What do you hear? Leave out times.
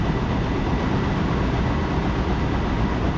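Grain-unloading machinery running while a soybean bin is emptied: a loud, steady rumble.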